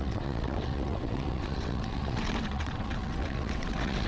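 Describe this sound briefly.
Wind rushing over the microphone of a camera on a racing bicycle at speed: a steady, loud, low rumble.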